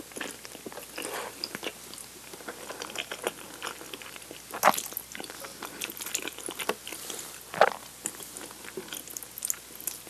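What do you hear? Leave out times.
Close-miked eating of tomato cream spaghetti: wet chewing and slurping of noodles from a fork, with scattered sharp clicks.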